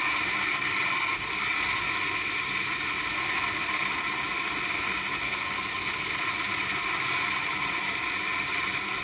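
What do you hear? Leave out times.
San Francisco cable car haul cable running over a large sheave in the underground vault: a steady mechanical whir with several held tones.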